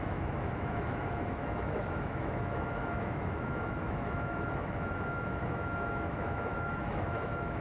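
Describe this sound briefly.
Kintetsu 1810 series electric motor car running at speed, heard from inside the car: a steady traction motor and gear whine over wheel and track rumble.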